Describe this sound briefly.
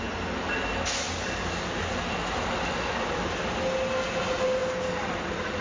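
Double-deck passenger cars of an Amtrak Pacific Surfliner train rolling past on the tracks: a steady rumble of wheels on rail.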